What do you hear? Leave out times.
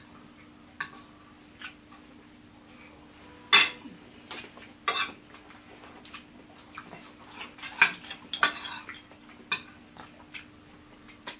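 Metal spoons clinking and scraping against ceramic plates of rice and stew in irregular, scattered strikes.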